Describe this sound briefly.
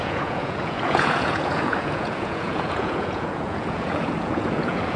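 Wind on the microphone mixed with the wash of sea water, a steady noise that swells and eases in gusts.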